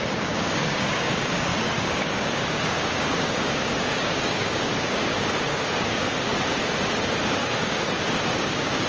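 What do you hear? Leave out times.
Steady, unbroken rush of fast white water pouring through rapids.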